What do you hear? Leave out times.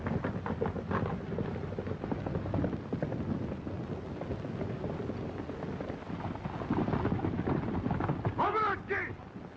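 Horses galloping, a dense patter of hoofbeats.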